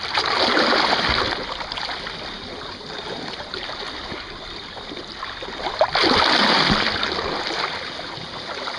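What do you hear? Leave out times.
Small sea waves washing over and splashing against a low rock ledge.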